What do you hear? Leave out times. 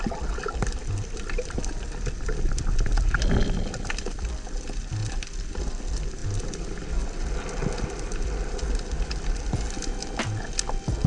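Water sloshing and gurgling around a diver's camera.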